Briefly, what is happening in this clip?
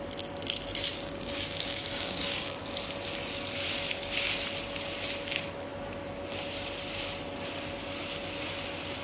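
Stainless steel magnetic bar pushed and rolled through a tray of white granules mixed with iron filings.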